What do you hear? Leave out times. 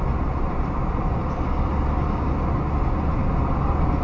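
Car driving steadily along an open road, heard from inside the cabin: an even low rumble of engine and tyres on asphalt.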